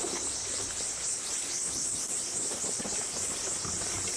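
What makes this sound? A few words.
insects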